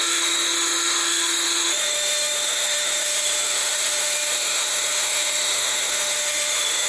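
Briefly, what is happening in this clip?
Belt grinder running with a small steel knife blank pressed against the belt, making a steady high grinding hiss over a faint motor hum.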